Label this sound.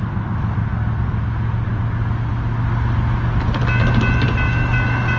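crossing bell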